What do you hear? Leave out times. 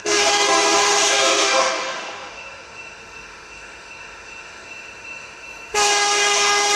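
EMD GP60M diesel locomotive sounding its multi-note air horn in repeated blasts as it approaches.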